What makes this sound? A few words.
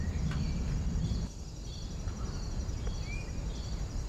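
songbird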